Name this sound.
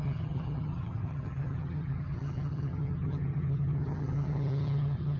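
vehicle engine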